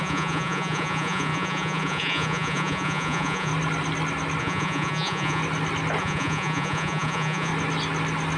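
Oil sizzling around nonbari fritters deep-frying in a kadai, over the steady hum of an induction cooktop. A few light clinks of a slotted steel spoon against the pan, the loudest about one and a half seconds in.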